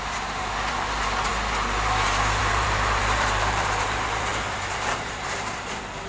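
Loaded Isuzu truck driving slowly past close by: its diesel engine running with tyre noise, growing louder through the middle and easing off near the end.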